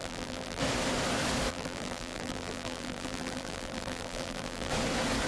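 Steady industrial noise of a rotary cement kiln and its plant machinery: an even rushing noise with a low hum and a constant mid-pitched whine, unchanging throughout.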